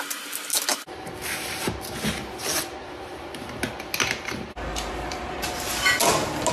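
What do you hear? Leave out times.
Hand-handling noises in a workshop: a run of sharp clicks and light knocks as rods and a utility knife are handled and set down.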